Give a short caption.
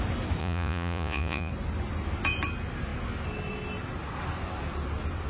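Steady street background rumble.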